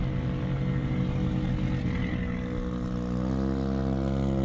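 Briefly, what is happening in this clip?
Rotary-engined drag race cars running loud at high revs, in several clips cut together.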